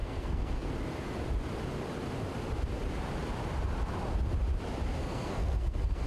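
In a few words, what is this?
wind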